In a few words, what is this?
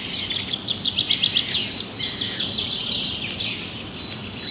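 birds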